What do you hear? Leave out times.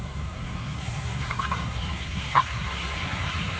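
Engine of a weight-shift microlight trike running at low power with a steady low drone as it touches down and rolls along the runway.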